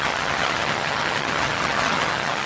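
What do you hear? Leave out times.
Steady, even rushing hiss of a heat gun's blower running, as used to heat-shrink window film to the curve of a rear window.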